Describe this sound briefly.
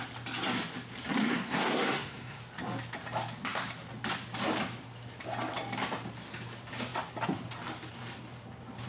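Protective plastic film being peeled off the top of a rolling shutter's hood: irregular crackling and rustling with sharp clicks, and a few longer tearing stretches.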